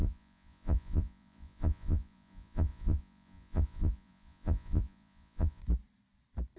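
A deep drum beaten in a steady heartbeat-like pattern of paired strokes, about one pair a second. About six and a half seconds in, a conch-shell trumpet sounds one long steady note.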